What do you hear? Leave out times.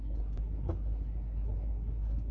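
Steady engine and road noise inside a truck's cab at highway speed, with a deep low rumble.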